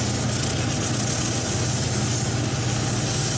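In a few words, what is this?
shoe finisher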